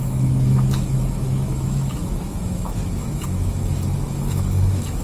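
Mukbang eating sounds: fingers working rice on a plate and quiet chewing, with a few faint clicks. Under it runs a low hum that drops in pitch about halfway through, over a steady hiss.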